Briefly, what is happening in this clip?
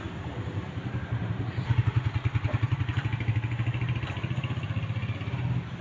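Motorcycle engine running with a steady low putter.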